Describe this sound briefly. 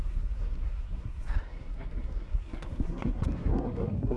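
Mountain bike riding fast down a dirt singletrack: tyres rolling over dirt and roots, with frequent knocks and rattles from the bike over bumps. A steady low rumble of wind on the microphone runs underneath.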